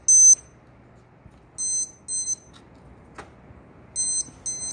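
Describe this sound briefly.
AcuRite lightning detector beeping in quick pairs, several times; each pair signals a lightning strike within 15 miles.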